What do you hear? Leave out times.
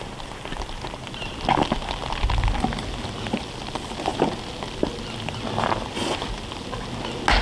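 Hatchet chopping wood on a chopping block.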